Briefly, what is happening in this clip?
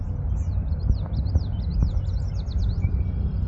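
Songbirds chirping and trilling in short repeated phrases, some rapid, over a steady low rumble.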